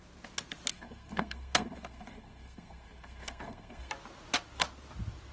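Irregular clicks and knocks of hands handling dry pinecones and string in a cardboard box, over a low steady rumble.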